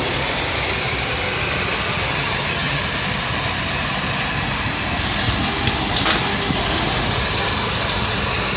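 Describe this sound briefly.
Steady vehicle travel noise: a low rumble with hiss.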